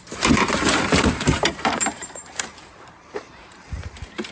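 Fishing rods and tackle being set down in the cargo bed of a Can-Am side-by-side: a run of clattering knocks lasting about two seconds, then a few lighter clicks near the end.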